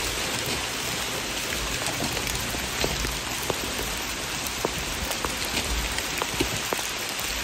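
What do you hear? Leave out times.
Rain falling on the forest: a steady even hiss with scattered sharp drips.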